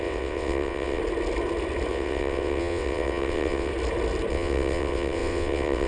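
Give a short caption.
Steady wind rumble and tyre noise from a road bike riding on asphalt, heard through the bike's own handlebar microphone, unchanging throughout.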